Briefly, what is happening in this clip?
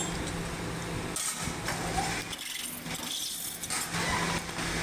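Steady hum and whir of running workshop machinery, with a few scattered knocks and clinks.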